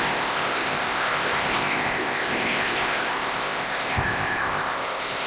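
Loud, steady industrial roar and hiss of forging-hammer machinery, with no separate hammer blows standing out. The hiss swells briefly about three and a half seconds in.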